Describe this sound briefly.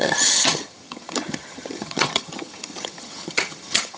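Plastic blister packaging being pulled open off its cardboard card, crinkling and crackling with irregular sharp clicks.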